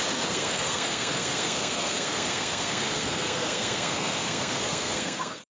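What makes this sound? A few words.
floodwater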